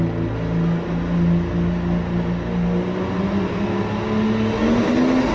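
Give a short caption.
Pulling tractor's engine running hard.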